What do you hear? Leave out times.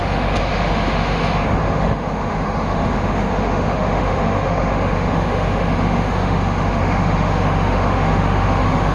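MAN TGS 26.400 truck's straight-six diesel engine running steadily at a constant speed, driving the Palfinger loader crane's hydraulics.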